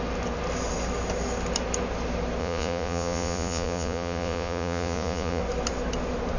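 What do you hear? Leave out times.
Lock pick working the pins of a Codkey Locksys L52 cylinder under tension: scattered light ticks and a few short scratches, over a steady hum.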